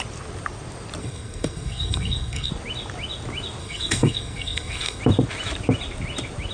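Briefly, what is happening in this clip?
A knife cutting into a fresh palm heart, with several sharp cracks as slices split off.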